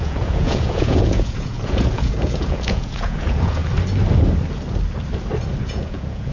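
An off-road 4WD's engine running low and steady as it crawls up a rough track, with irregular clicks and knocks from the tyres and underbody on rock.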